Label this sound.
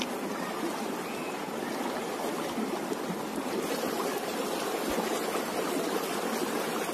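river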